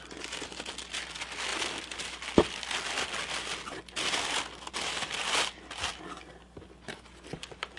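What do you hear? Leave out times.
Tissue paper rustling and crinkling as it is unfolded and pulled back from a box.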